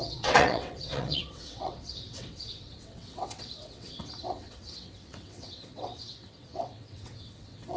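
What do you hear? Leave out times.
Chickens clucking in the background amid scattered clicks and knocks as a car door is opened and the bonnet raised and worked under.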